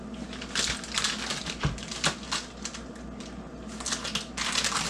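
Crinkling of a plastic cheese package with quick, irregular clicks and crackles as a slice of cheese is pulled out, starting about a second in.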